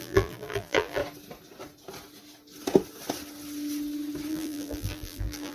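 Cardboard box flaps and bubble wrap being handled, then paper instruction sheets lifted out: irregular crinkling and rustling with a few sharp crackles, over a faint steady hum.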